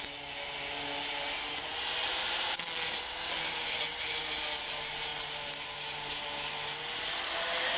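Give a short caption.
Electric angle grinder grinding down the protruding tips of steel screws driven through a pegboard's wooden framing, its motor pitch sagging and recovering as it bites.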